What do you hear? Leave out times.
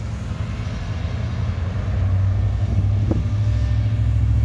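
Mack refuse truck with a McNeilus front-loader body driving by.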